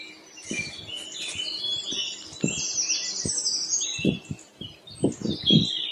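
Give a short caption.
Songbirds chirping and trilling in a busy, continuous chorus of high, quick notes.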